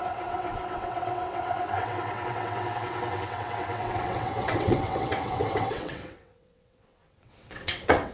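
KitchenAid Artisan stand mixer running steadily, its dough hook kneading freshly combined yeast dough ingredients in a glass bowl. The hum cuts off about six seconds in, and a couple of short knocks follow near the end.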